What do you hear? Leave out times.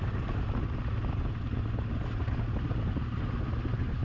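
Honda Transalp XL650V's V-twin engine running steadily under way, with wind noise on the microphone.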